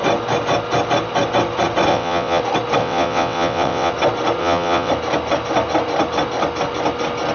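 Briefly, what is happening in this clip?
A 3-inch carbide-insert face mill cutting the flange face of a cast-iron Ford V10 exhaust manifold on a milling machine.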